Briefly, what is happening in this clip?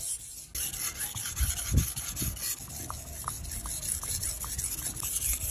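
Kiritsuke kitchen knife blade stroked back and forth on a whetstone: a gritty scraping in runs of rapid strokes with short pauses between them.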